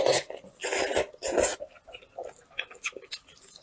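Close-miked eating: loud wet slurps and sucks as braised meat is pulled off the bone with the mouth, for the first couple of seconds, then softer smacking chewing clicks.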